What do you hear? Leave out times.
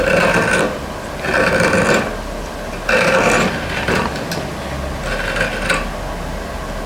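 A hand rasp or file working wood.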